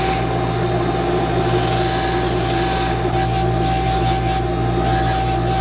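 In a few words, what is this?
belt grinder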